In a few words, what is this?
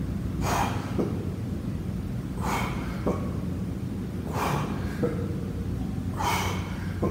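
breathing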